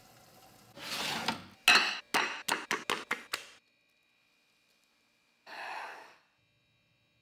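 A short whooshing burst, then about nine quick, sharp knocks, each following the last a little faster, and after a pause another short whoosh.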